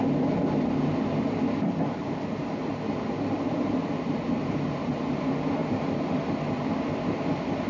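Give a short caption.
Running noise heard inside a moving passenger train carriage: a steady rumble of wheels on the track, with a few faint clicks.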